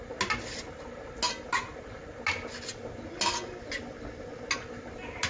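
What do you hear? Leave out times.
Knife blade tapping and scraping on a stainless steel plate while chopping boiled egg whites.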